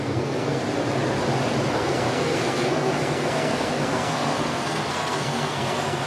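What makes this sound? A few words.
race car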